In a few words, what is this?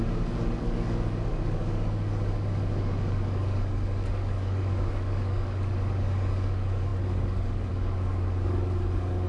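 car engine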